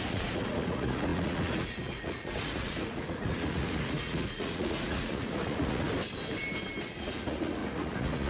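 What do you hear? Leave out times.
Freight train tank cars rolling past at close range, their steel wheels clattering steadily over the rail joints, with brief faint high-pitched wheel squeals now and then.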